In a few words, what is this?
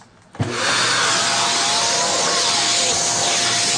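vacuum cleaner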